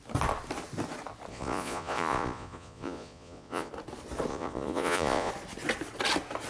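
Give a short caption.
A cardboard box being opened by hand.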